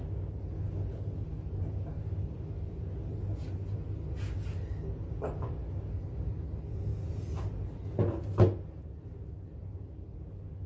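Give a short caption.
Metal C-clamps and wood knocking on a wooden workbench as a glued scarf joint is clamped and adjusted: a scattered series of knocks and clunks.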